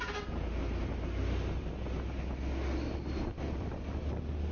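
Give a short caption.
Hino Ranger dump truck's diesel engine running steadily under way, with road and wind noise, heard from inside the cab. A few brief high-pitched tones come through over the engine.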